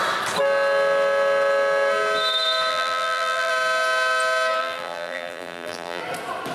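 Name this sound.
buzzer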